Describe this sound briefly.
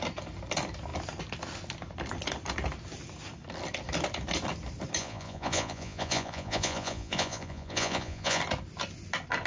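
Small socket ratchet clicking as it runs down the bar nuts on a chainsaw.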